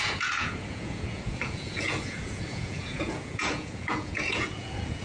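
Metal ladle scraping and clinking against the inside of a pressure cooker while stirring a thick onion-tomato masala, in a series of short strokes, the loudest two right at the start.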